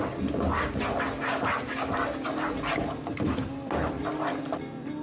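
Wooden spatula stirring thick, ghee-laden moong dal halwa in a non-stick pan: repeated wet scrapes and squelches, with a few sharper knocks of the spatula against the pan.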